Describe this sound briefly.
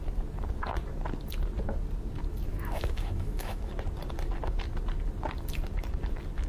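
Close-miked chewing and mouth sounds of someone eating a soft, fruit-filled pastry, with irregular small clicks and smacks, picked up by a clip-on lapel microphone.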